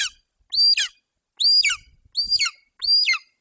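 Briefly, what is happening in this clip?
Golden eagle nestling near fledging giving its begging call over and over.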